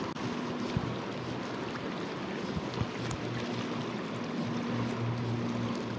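Stream water rushing steadily over a river run, with a faint low hum that comes and goes and a few light ticks.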